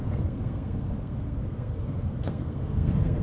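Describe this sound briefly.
Engine and road noise heard from inside a moving vehicle's cabin, a low rumble that rises and falls as it drives slowly through streets.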